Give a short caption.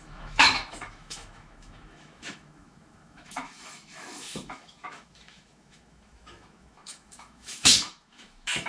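A string of sharp clicks and knocks from a bicycle being handled in a workshop repair stand.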